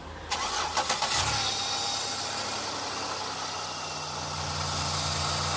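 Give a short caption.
2007 Chevrolet Impala's engine started for the first time after an oil change.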